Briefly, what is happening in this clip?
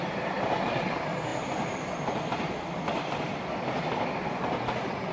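A JR Freight EF210 electric locomotive passing with a long train of mostly empty container flatcars, wheels clattering over the rail joints.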